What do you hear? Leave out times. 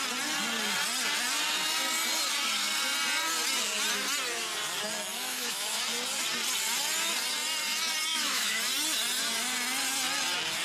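A pack of 1/5-scale RC off-road race trucks' small gas two-stroke engines running together, each revving up and down as the trucks race around the track.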